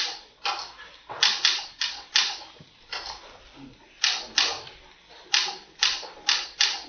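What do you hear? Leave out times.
Manual typewriter keys struck in quick, irregular runs of sharp clacks, each with a short room echo.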